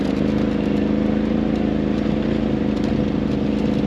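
Side-by-side UTV engine running at a steady speed as the vehicle drives along a dirt trail, with a fast low pulsing under a steady engine tone and a constant hiss of wind and trail noise.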